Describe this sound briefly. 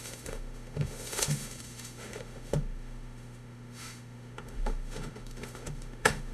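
Hands tearing open a Panini Playbook football card box and its wrapping: cardboard ripping, plastic crinkling, and scattered sharp clicks and knocks of handling.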